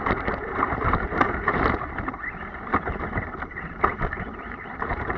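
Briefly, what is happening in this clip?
Electric motor and drivetrain of a Traxxas E-Revo RC monster truck running, its tyres churning through snow, with scattered knocks and bumps.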